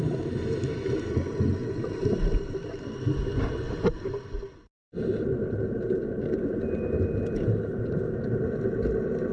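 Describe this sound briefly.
Underwater ambience picked up through a GoPro's waterproof housing.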